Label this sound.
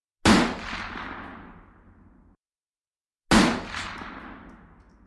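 gunshot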